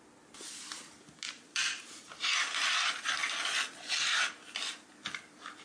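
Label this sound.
cups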